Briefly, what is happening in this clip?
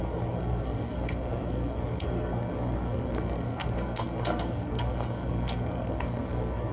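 Close-up eating sounds from a seafood-boil mukbang: wet chewing and squishing as fingers pick at sauced crab legs, with scattered sharp clicks and smacks. A steady low hum lies under it all.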